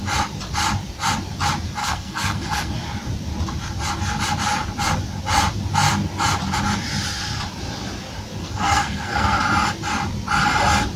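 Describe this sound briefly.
Charcoal pencil scratching on drawing paper in many short, quick shading strokes, faint.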